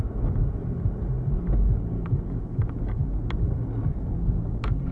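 Steady low rumble of a car driving, as picked up by a dashboard camera, with scattered sharp ticks and clicks; two louder clicks about four and a half seconds in.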